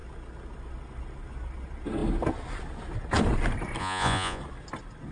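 Steady low rumble of a vehicle running, with a swell of noise about one and a half seconds in and a loud, sudden burst of noise about three seconds in, lasting roughly a second.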